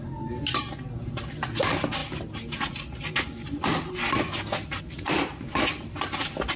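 Badminton rackets hitting a shuttlecock back and forth in a doubles rally: a string of sharp, irregular strikes, the loudest about one and a half, three and a half and five seconds in.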